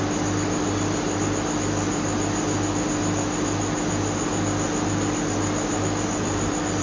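Steady electrical hum with an even hiss, its low part pulsing softly about twice a second; no distinct handling sounds stand out.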